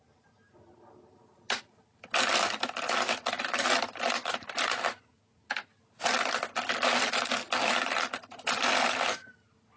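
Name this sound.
makeup containers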